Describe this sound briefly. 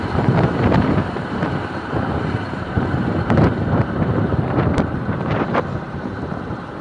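Motorcycle riding along, with wind rushing over the microphone and the engine running underneath.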